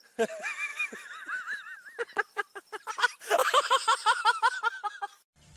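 A person laughing: a high, wavering giggle at first, then quick, loud bursts of laughter about halfway through, which stop suddenly shortly before the end.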